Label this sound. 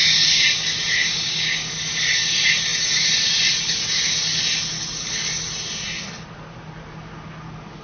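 hiss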